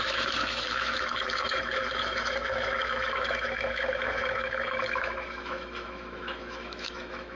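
Waste water from a Haier HLP21N portable washing machine's drain hose splashing into a stainless steel sink drain as the machine's pump empties the tub. The splashing eases off and gets quieter about five seconds in.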